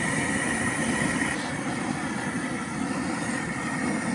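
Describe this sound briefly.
Gas torch burning with a steady rushing roar as its flame singes the hide and bristles of a slaughtered pig.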